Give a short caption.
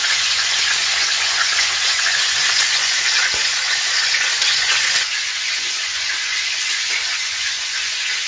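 Whole mackerel shallow-frying in hot oil in a pan: a dense sizzle with a scatter of small pops.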